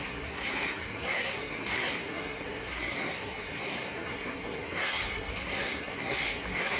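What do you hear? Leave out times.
A thin paintbrush scraping across a primed canvas in short strokes, about a dozen at an uneven pace.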